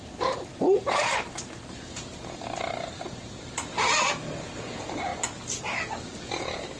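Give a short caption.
Blue-fronted Amazon parrot bathing in a water bowl.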